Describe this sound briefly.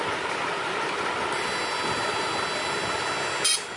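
Homemade high-voltage fish-shocking inverter running into a bowl of water through bare output wires, with a steady buzz and high whine.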